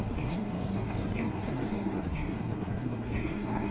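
A short high chirp that falls in pitch, repeating steadily about once a second like a signal, over a low murmur of crowd and outdoor noise.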